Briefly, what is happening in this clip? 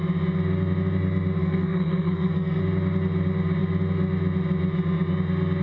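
Quadcopter's electric motors and propellers buzzing steadily in flight, recorded by the GoPro mounted on the drone itself, with slight shifts in pitch as it manoeuvres.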